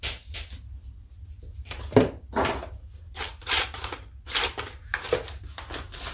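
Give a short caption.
Paper being peeled and torn off a journal page: a long run of short scratchy rips and scrapes.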